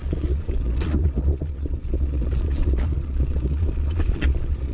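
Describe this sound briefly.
Mountain bike riding down dirt singletrack: a steady low rumble of wind on the microphone and tyre noise.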